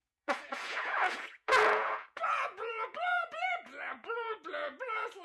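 A trumpet blown badly on purpose: after a short pause, two rough, noisy blasts, then a run of short wobbling notes that bend up and down in pitch, about three a second.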